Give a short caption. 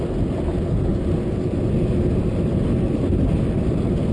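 Steady low rumble of wind buffeting the microphone of a bicycle-mounted camera while riding, mixed with tyre noise on asphalt.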